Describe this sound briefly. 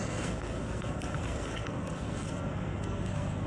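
A steady low motor drone, like an idling engine, under scattered light clicks and ticks of fishing tackle as a spinning reel is wound in.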